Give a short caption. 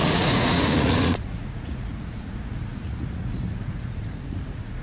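A vehicle approaching on the road.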